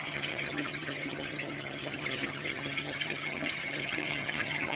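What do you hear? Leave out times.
Steady running, trickling water, with a low steady hum underneath, as of water recirculating through a small hydroponic tower.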